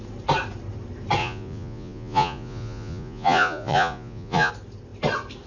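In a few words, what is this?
cough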